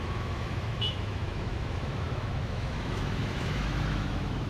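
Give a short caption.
Street traffic noise: a steady low rumble of engines, with several vehicles passing close by.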